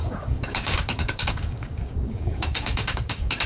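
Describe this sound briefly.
Steel bricklaying trowel scraping and tapping against brick and wet mortar in quick rasping runs, several short bursts.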